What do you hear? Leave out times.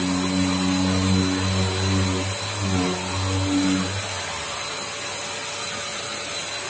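Yokiji KS-01-150-50 electric random orbital sander running against a car body panel, a low machine hum that swells and fades as the pad is pressed and moved across the panel.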